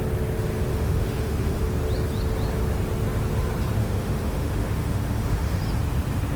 Söbrigener Str., Dresden, Deutschland - Comoranes on Dresden Elbe Island
Comoranes on Dresden's Elbe island, paddle wheel steamers, paddle boats and motor boats pass by. Small motorized airplanes fly by and horses neigh at a riding tournament. Crows and other birds can be heard. Recorded with a Zoom H3 recorder.